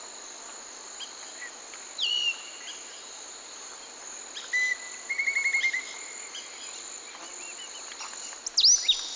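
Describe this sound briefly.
Wild birds calling over a steady high insect drone.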